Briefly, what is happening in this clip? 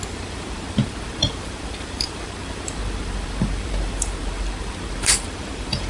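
Small LEGO plastic parts clicking as they are handled and pressed together by hand.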